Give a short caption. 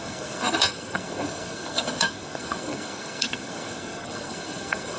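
Light metal clinks and knocks as a steel strap and socket are handled and repositioned in a bench vise.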